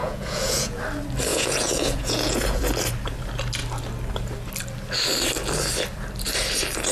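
Close-miked chewing and biting of a mouthful of chicken curry and rice, with wet, crunchy mouth sounds in irregular bursts, loudest from about one to three seconds in.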